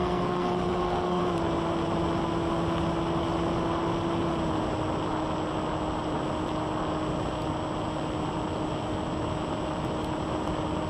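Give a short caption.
Brushless outrunner motor and 8-inch propeller of a Bixler 1.1 foam RC plane in flight: a steady motor-and-prop drone over rushing airflow.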